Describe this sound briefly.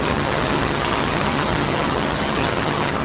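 Whitewater rapids of a fast mountain river rushing and churning around an inflatable raft, a loud, steady roar of water.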